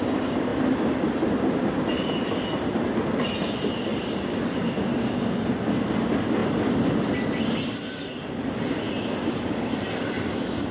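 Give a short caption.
Double-stack container freight train rolling past on a curve, its wheels rumbling steadily over the rails.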